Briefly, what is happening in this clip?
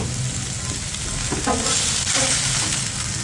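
Walleye fillets sizzling steadily in butter on a hot Blackstone flat-top griddle, while a metal spatula scrapes across the griddle steel a few times, sliding under the fillets to lift them off.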